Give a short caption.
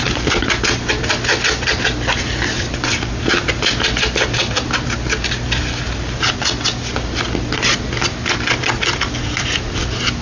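Foam ink dauber dabbed against the edges of a paper card, inking them.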